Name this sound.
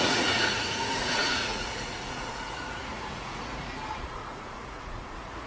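train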